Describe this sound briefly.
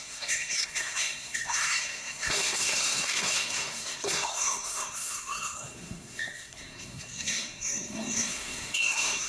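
Border Collie puppies playing on a tile floor: irregular scuffling and scrabbling, with an empty plastic bottle crackling and knocking as a puppy pushes it about.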